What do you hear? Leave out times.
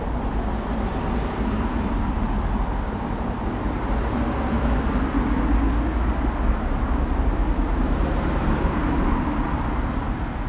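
Steady outdoor city-street ambience: a continuous low rumble and hiss with no distinct events standing out.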